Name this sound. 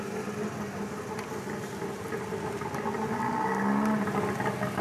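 traffic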